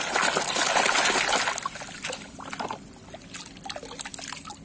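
Muddy water splashing and sloshing in a plastic tub as a hand swishes a toy bulldozer through it. After about two seconds it dies down to quieter trickling and dripping as the toy is lifted out of the water.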